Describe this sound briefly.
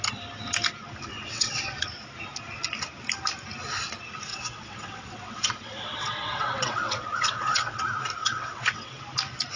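Close-up eating sounds of people eating rice and fried chicken with their hands: chewing and lip smacking heard as scattered sharp wet clicks.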